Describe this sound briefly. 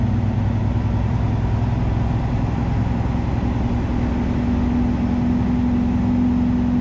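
Semi truck driving: a steady low engine drone over road noise.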